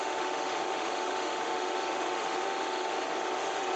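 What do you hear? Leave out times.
Film projector running with a steady whir and hum over a hiss.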